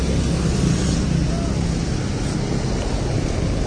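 Steady roadside traffic noise, a constant low rumble with no single event standing out.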